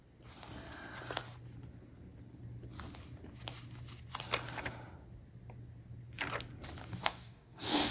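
Pen writing on planner paper: faint scratchy strokes in short spells with a few light clicks, and a louder brief rustle near the end.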